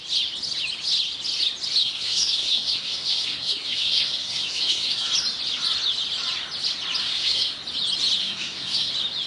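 A flock of small songbirds chirping together: a dense, continuous chatter of many quick, high chirps overlapping one another.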